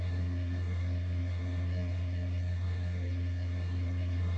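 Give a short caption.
Incubator fan motor humming steadily: a strong low drone with a ladder of fainter steady tones above it, unchanging throughout.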